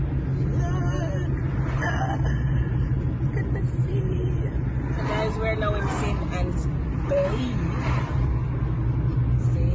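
Steady road and engine drone inside a moving car's cabin at highway speed. Faint, indistinct voices come and go over it.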